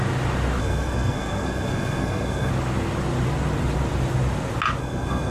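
Steady low hum, with a single sharp metallic clink near the end as a steel spoon knocks the stainless steel idli plate while chicken pieces are placed on the batter.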